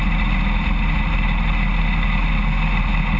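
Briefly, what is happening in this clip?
Harley-Davidson Road King motorcycle cruising steadily at highway speed, its Evolution V-twin engine running under a constant rush of wind and road noise.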